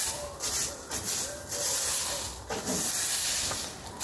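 Leaves and grit being swept across paving with a long-handled yard tool: a run of about five scraping, hissing strokes, roughly one a second.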